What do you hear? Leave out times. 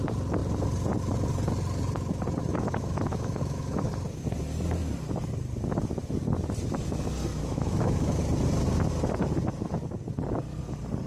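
Motorcycle heard from the pillion seat while riding: the engine running along under heavy wind buffeting on the microphone.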